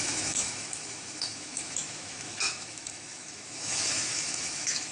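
Onion and gram-flour pakora batter deep-frying in hot oil, sizzling. The sizzle is strongest near the start and swells again about four seconds in, with a few sharp clicks in between.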